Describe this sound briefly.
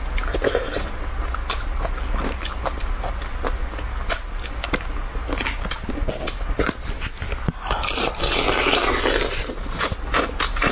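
Close-up mouth sounds of a person eating spicy braised fish: chewing, sucking and slurping.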